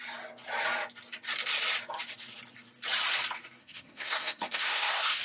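Static-cling window film being worked onto glass: the film's backing is peeled away, and a squeegee rubs across the film in about four strokes, the longest near the end.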